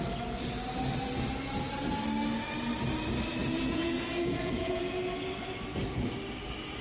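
An electric train running. Its motor whine climbs slowly and steadily in pitch, as when the train picks up speed, over the running noise of the train. A single sharp clack comes about five and a half seconds in.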